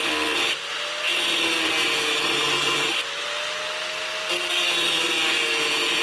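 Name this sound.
angle grinder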